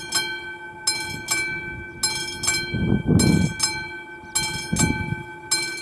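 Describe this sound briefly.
Classic mechanical bell of an AŽD 71 level-crossing signal struck over and over at a steady, even rhythm, each stroke ringing on: the crossing's warning that a train is approaching.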